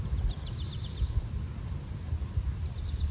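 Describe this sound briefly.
Outdoor ambience: a low, uneven rumble of wind on the microphone.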